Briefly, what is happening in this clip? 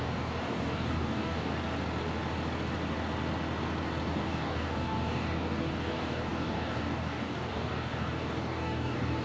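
John Deere 5075E tractor's three-cylinder diesel engine running steadily under load while the front loader works a pile of dirt.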